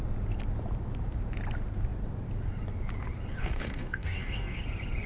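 Low, steady wind rumble on the microphone and water moving around a wading angler, with light ticks from a spinning reel as its handle is cranked. A short hiss about three and a half seconds in.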